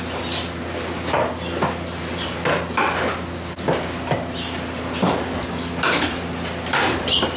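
Metal stall fittings and chains in a tie-stall dairy barn clanking as the cows shift, irregular ringing clanks about one a second, over a steady low hum from barn machinery.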